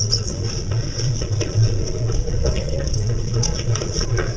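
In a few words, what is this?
marker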